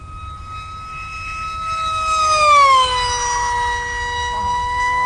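Electric FPV plane's motor and propeller giving a steady high whine that grows louder, then drops in pitch about two and a half seconds in as the plane flies past.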